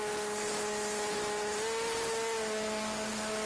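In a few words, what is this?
propeller motor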